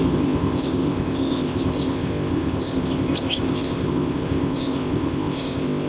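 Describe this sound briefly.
Steady low mechanical hum, like distant traffic or a machine.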